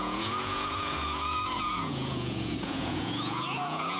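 LS-swapped, turbocharged Nissan 350Z V8 drifting: the engine revs fall about halfway through and climb again, over a steady high tire squeal.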